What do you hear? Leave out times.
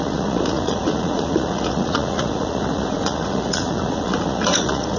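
A person eating fried chicken by hand: quiet chewing with scattered small crunches and sharp clicks at irregular moments, over a faint steady hum.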